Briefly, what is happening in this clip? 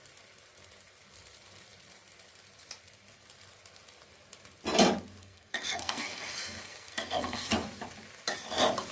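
A metal spoon stirring rice, moong dal and vegetables in an aluminium pot, scraping and clattering against the pot in rapid strokes over a low frying sizzle.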